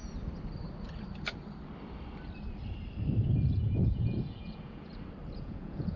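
Wind buffeting the microphone as a low rumble that swells in a gust about three seconds in, with faint high bird chirps over it and a single sharp click about a second in.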